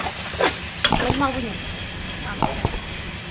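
Metal ladle knocking against an aluminium cooking pot: two sharp clinks about a second and a half apart, with a few softer taps around them, over a low simmer.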